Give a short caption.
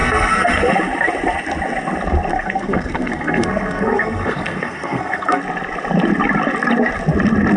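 Underwater sound on a scuba dive: a steady crackling wash of water noise.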